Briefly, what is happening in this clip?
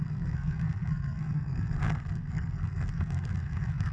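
Wind buffeting the microphone of a moving vehicle, a steady low rumble mixed with road noise and a few short knocks from bumps.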